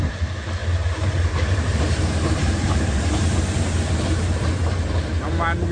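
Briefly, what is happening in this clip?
Diesel-electric locomotive of the State Railway of Thailand (No. 4007) pulling a passenger train into a station, its engine running with a steady low rumble as it approaches.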